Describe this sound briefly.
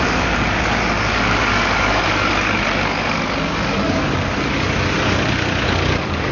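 Vintage tractor engines chugging steadily as a line of old tractors drives past one after another, climbing a slope.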